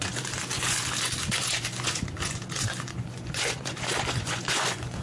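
A 2016 Donruss Optic football card pack being torn open and its wrapper crinkled by hand: irregular crackling and rustling, loudest in a few sharp crinkles in the second half.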